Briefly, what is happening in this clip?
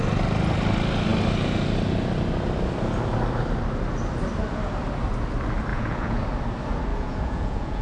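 Steady city street traffic noise with a constant low rumble, picked up from a moving electric scooter.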